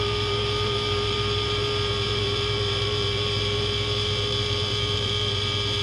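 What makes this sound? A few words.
freezer compressor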